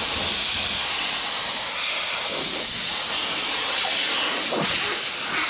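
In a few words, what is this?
air blow gun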